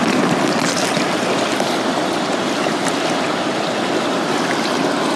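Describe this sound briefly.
Creek water running steadily close by, with a few short clicks.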